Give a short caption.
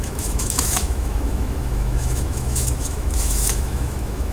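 Yarn being drawn through crocheted stitches with a needle as two crocheted panels are sewn together.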